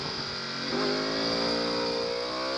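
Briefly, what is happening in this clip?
Sport motorcycle engine running hard on a race track over a steady hiss.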